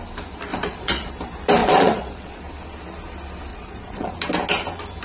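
Metal cookware handled on the stove: a steel spoon and pans clink and clatter in a few separate knocks, the loudest pair about one and a half seconds in and another cluster near the end, over a steady low hum.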